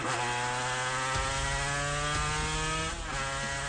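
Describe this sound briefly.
A 1993 Suzuki RGV250 (VJ22), a 90° V-twin two-stroke built up with TYGA and VHM performance parts and rejetted, riding along. It holds a steady note.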